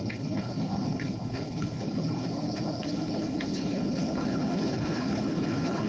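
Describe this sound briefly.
Steady low hum and rumble of room noise in a large store, growing slightly louder over the stretch, with faint scattered ticks.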